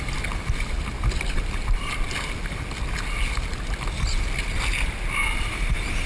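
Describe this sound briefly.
Steady outdoor wind and surf noise.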